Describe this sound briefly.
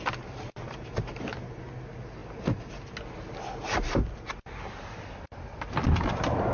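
Sharp plastic clicks and knocks of hands working a 2011 Jeep Grand Cherokee's interior trim.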